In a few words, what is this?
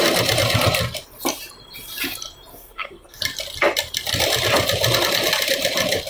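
sewing machine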